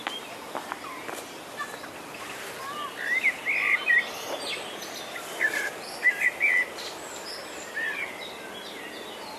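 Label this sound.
bird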